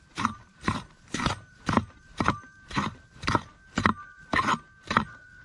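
A shovel digging into the ground for a deep metal-detector target, with even strokes about two a second that stop near the end.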